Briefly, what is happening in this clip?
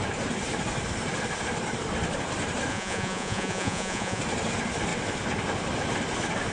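Container freight train passing close by.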